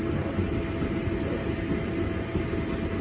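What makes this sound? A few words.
wrench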